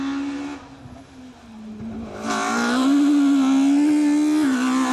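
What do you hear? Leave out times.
Rally cars at full throttle on a tarmac stage, passing one after another: the engines rev up and drop in pitch through gear changes. Three loud passes, each cut off abruptly.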